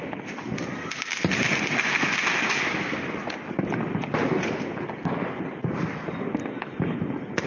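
Many Diwali firecrackers and fireworks going off across the neighbourhood: an unbroken, irregular crackle of pops and bangs, with a hissing rush swelling about a second in.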